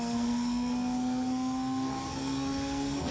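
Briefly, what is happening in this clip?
Honda B16A2 four-cylinder VTEC engine with a big-tube race header making a full-throttle dyno pull.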